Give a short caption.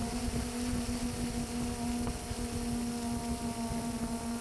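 Multirotor drone's electric motors and propellers humming steadily with a strong even buzz, heard from a camera mounted on the aircraft itself; the higher overtones waver up and down as the craft manoeuvres. Gusty rumble of wind on the microphone comes and goes.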